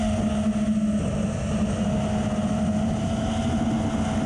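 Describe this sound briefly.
Brushless motors of a 5-inch FPV racing quadcopter (iFlight Xing 2207 1800KV) whining at a steady cruising throttle, with heavy wind rush over the onboard GoPro's microphone.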